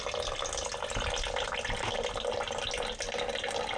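Water draining from a sea strainer's drain-bolt hole in a thin steady stream, trickling into a small plastic bucket, as the strainer is emptied so it cannot freeze and burst.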